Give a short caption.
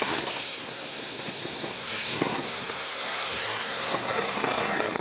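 Align T-Rex 450 Sport electric RC helicopter in flight, heard from the camera it carries: a steady high motor whine and rotor hum, with a rushing noise that swells and fades several times.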